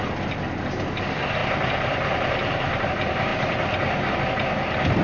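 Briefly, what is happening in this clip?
Tractor-trailer diesel engine running, heard from inside the cab as the truck moves slowly, its level swelling and easing with the throttle.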